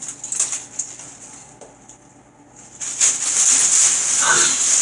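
Potato chips heaped in a bathtub crackling and rustling as a child shifts around in them. A few faint crunches at first, then a dense, louder crunching from about two and a half seconds in as he sits up in the chips.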